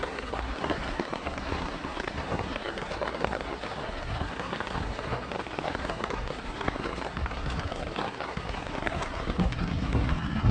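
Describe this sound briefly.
Steady rain falling on an umbrella overhead, a dense even hiss of drops.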